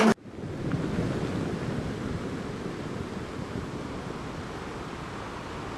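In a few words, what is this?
ocean waves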